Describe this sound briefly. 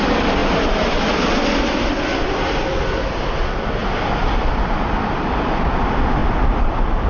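Turbofan engines of jet airliners on landing approach passing low overhead.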